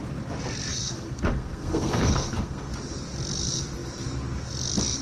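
Insects buzzing in regular pulses, a little over once a second. About one and a half seconds in comes a clunk and rattle of metal as the new turbo intercooler is lifted into place at the truck's front end, with a smaller knock near the end.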